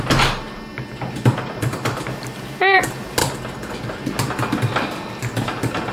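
Laptop keyboard being typed on, a scatter of light irregular key clicks, with one short, loud parrot call about two and a half seconds in.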